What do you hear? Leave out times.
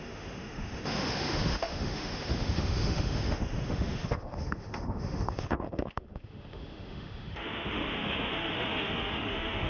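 Whitewater rapids rushing around a kayak, picked up close on a camera riding with the kayaker, with paddle splashes through the steady roar of the water.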